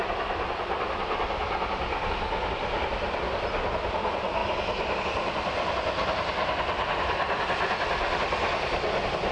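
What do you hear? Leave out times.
Steam-hauled train approaching in the distance.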